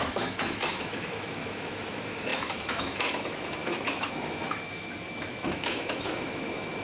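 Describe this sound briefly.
A CMBP bakery dough sheeter running with a steady hum and thin whine, with scattered knocks and thuds as laminated croissant dough is handled and folded on its belt.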